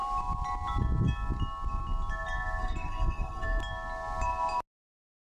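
Wind chimes ringing, many overlapping notes struck one after another and left to ring, over a low rumble of wind noise. It all cuts off abruptly about a second before the end, and a brief, sharp, loud sound follows right at the end.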